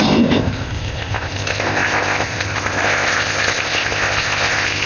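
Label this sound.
frying meat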